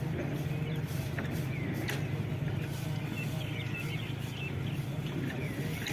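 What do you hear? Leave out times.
A steady low hum, like an engine running nearby, with four sharp knocks at uneven intervals.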